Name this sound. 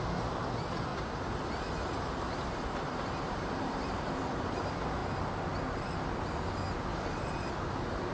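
peregrine falcon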